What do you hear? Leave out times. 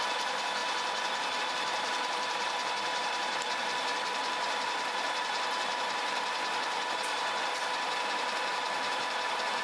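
American Pacemaker engine lathe running under load as a carbide insert takes a roughing facing cut across a steel workpiece. The sound is a steady machine drone with several constant pitched tones over a dense cutting hiss, unchanging throughout.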